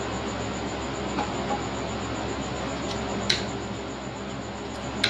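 Metal nail nippers snipping a very thick toenail: a sharp snip about three and a half seconds in and another near the end, with fainter clicks earlier, over a steady mechanical whir.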